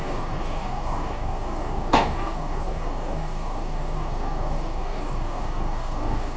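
Scania Omnidekka double-decker bus under way, its engine and running gear making a steady rumble heard from inside the lower deck. A single sharp clunk sounds about two seconds in.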